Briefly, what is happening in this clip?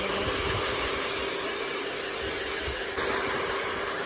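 Handheld electric hair dryer blowing steadily, drying a freshly bathed dog's wet coat: a constant rush of air over a steady motor hum.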